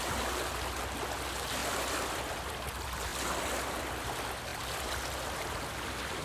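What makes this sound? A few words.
lake waves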